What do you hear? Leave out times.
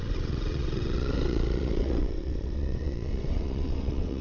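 A 2017 Honda CRF250L's single-cylinder four-stroke engine under way, its pitch rising and falling as it revs up and eases off.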